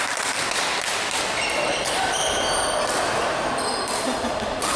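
A few people clapping briefly. After that, athletic shoes squeak several times in short high chirps on the indoor court floor.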